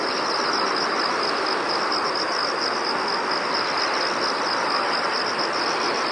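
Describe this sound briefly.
Crickets trilling steadily in a continuous high chorus, over a soft even hiss.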